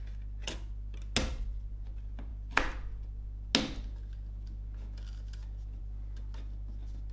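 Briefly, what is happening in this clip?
A plastic CD jewel case and disc being handled: several sharp plastic clicks and snaps as the disc is worked off and onto the tray's centre hub, with softer plastic rattling and rubbing between them.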